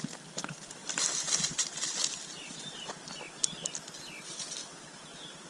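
Scattered light taps and rustling of movement in grass on a concrete path, with several short, falling, high-pitched chirps in the middle.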